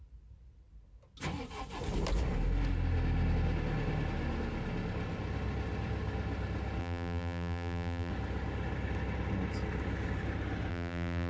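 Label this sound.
van engine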